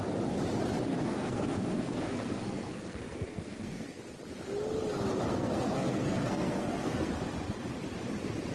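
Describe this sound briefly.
Small ocean waves breaking and washing up a sandy beach. The surf rises and falls in three long surges, each building to a rush and easing off.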